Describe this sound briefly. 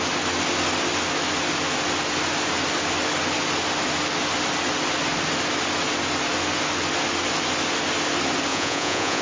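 Steady hiss and hum of aquarium machinery, such as tank filtration pumps and ventilation.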